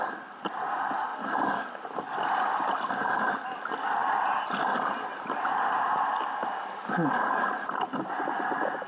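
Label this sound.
water splashing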